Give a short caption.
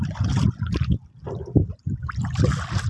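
Sea water lapping and splashing against the hull of a small wooden boat, with irregular louder splashes over a constant, fluctuating low rumble.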